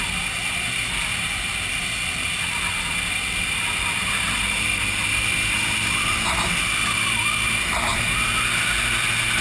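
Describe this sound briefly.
Sport motorcycles riding in a group: engines running over a steady low rumble of wind on the microphone.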